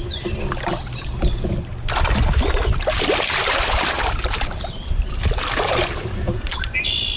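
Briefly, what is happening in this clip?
Kayak on the water: irregular bursts of water and handling noise over a steady low rumble.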